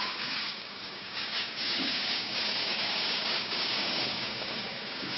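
A rough rubbing, scraping noise that comes in uneven surges and is loudest through the middle.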